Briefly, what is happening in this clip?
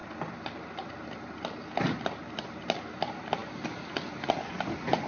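A horse's hooves on an asphalt road, coming closer.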